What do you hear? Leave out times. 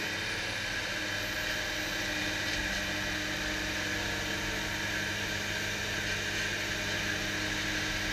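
Steady drone of forest-machine diesel engines, a Ponsse Ergo harvester and a Ponsse forwarder idling or working.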